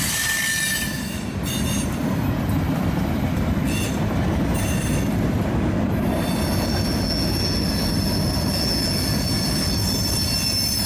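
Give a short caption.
Freight cars rolling past on a curve.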